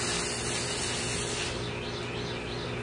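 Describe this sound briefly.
Garden hose spray nozzle spraying water as a hiss in two spells.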